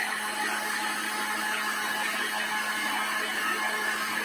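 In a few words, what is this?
mixer grinder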